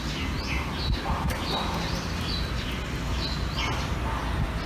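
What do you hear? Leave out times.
A bird chirping over and over.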